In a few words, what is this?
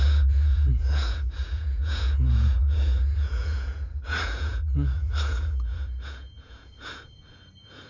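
breathing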